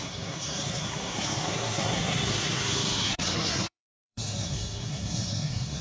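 A steady low engine rumble, a little louder two to three seconds in, cutting out briefly about four seconds in.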